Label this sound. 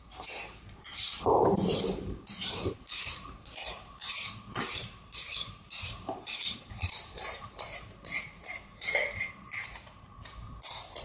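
vegetable peeler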